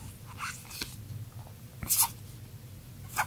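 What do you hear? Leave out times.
Trading cards being handled and flipped through by hand: a few soft, separate rustles and flicks of card stock.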